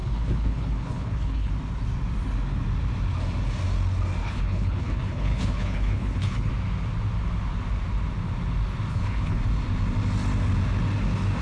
In this audio you will hear many sounds such as the sounds of birds, passing trucks, passing cars, motorcycles and wind.